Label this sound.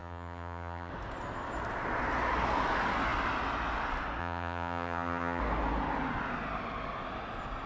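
car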